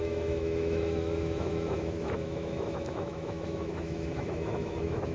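Motorboat engine running at a steady speed.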